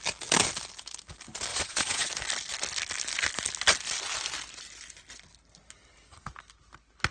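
Plastic shrink-wrap being torn and crumpled off a Blu-ray case: a dense crinkling that dies down after about five seconds, then a single sharp click near the end.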